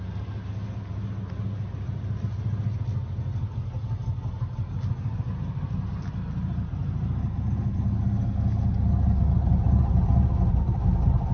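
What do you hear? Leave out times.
1984 Buick Grand National's turbocharged 3.8-litre V6 idling steadily.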